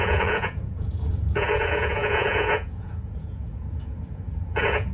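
Train cab radio giving short bursts of narrow-band transmission, as through a small speaker: three bursts, the last one brief near the end. A steady low rumble from the moving train lies underneath.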